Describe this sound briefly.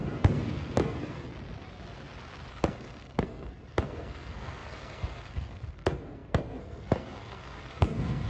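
Aerial fireworks display: a rapid, irregular string of sharp bangs from bursting shells, with a continuous crackle and rumble between them.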